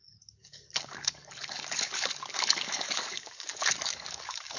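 Water splashing and sloshing as a hand swishes a mud-caked toy truck back and forth in shallow pond water to wash it, starting about a second in.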